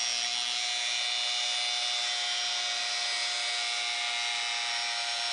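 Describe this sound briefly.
DeWalt angle grinder with a damaged cutoff disc cutting into quarter-inch steel plate: a steady whine over a harsh grinding hiss, held without letup.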